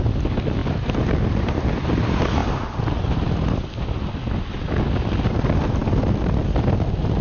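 Heavy wind buffeting the microphone of a recumbent trike moving fast, with rolling tyre noise on a wet road surface and a few small knocks. The sound is a steady, loud rumble with no pauses.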